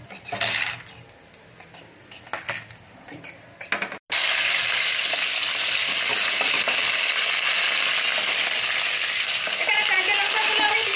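Chopped green chillies deep-frying in hot oil in a steel frying basket: a loud, steady sizzle that starts suddenly about four seconds in, with a steel skimmer scraping against the basket near the end. Before that, only a few faint clinks from a steel strainer of fried peanuts draining over the pan.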